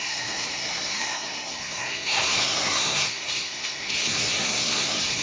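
Jumbo drill rig's rock drill drilling into the rock face: a loud, steady mechanical hiss and rattle that gets louder about two seconds in, dips briefly near four seconds, then picks up again.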